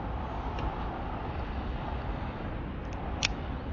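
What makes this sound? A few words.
ambient noise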